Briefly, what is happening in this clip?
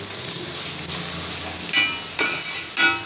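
Steel spoon stirring and scraping sliced shallots and garlic sautéing in oil in a stainless steel pot: frequent, irregular sharp clinks of spoon on pot over a steady sizzle.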